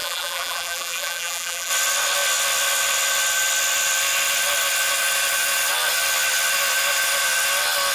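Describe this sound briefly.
Proxxon scroll saw running steadily, its reciprocating blade cutting a curve in a hardwood board.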